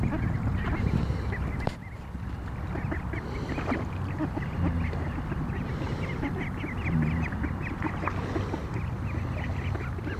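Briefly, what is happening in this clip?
A flock of young Embden goslings and Welsh Harlequin ducklings calling over and over as they swim and splash in a pond.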